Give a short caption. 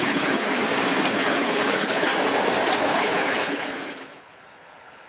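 Locomotive-hauled freight trains rolling past close by, wheels clattering on the rails, in three loud passes that each cut off abruptly.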